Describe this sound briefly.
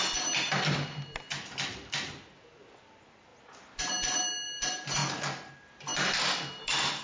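Railway single-line token instrument being worked by hand: bouts of metallic clacks, clunks and rattles as its handle and slides are operated.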